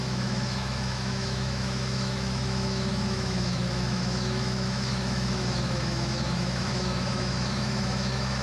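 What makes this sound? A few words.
tractor engine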